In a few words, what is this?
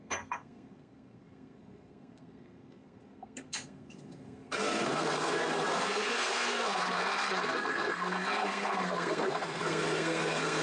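blender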